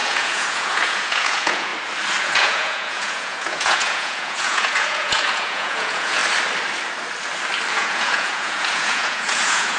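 Ice hockey play in a rink: skates scraping on the ice, with sharp clacks of sticks and puck a few times over a steady hiss of rink noise.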